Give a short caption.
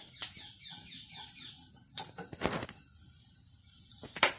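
Mustard seeds and a broken dried red chilli crackling in hot oil: irregular sharp pops over a thin sizzle, with a wooden spatula stirring in the pan. The popping is the sign the oil is hot enough for the tempering.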